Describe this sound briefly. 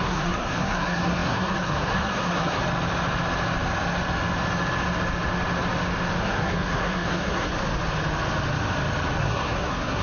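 Tour bus's diesel engine pulling up a steep hill, heard from close behind.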